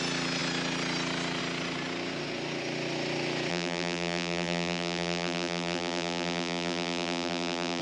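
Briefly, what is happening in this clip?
Gas engine of a portable bandsaw sawmill running under load as its band blade cuts a board off a spruce log.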